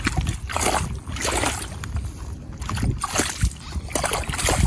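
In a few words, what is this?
fish splashing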